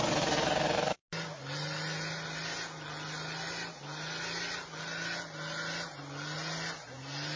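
A pickup's engine running hard under load, cut off abruptly about half a second in. Then a Nissan Patrol's engine revving up and dropping back over and over, about once a second, as it spins its wheels in a smoky burnout.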